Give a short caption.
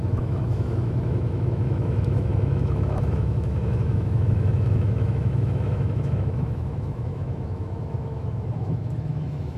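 Cummins ISL9 diesel engine of a 2009 NABI 40-foot transit bus running under way, heard from aboard as a steady low drone.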